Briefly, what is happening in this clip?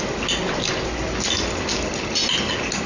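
Forks and spoons clinking and scraping on ceramic plates as people eat, in scattered light clinks.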